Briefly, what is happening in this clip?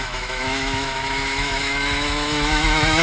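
Motocross dirt bike engine under hard throttle, heard from the rider's helmet.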